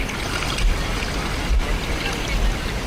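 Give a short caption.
Water sloshing and splashing around a person wading through waist-deep water, with frequent short low thumps throughout.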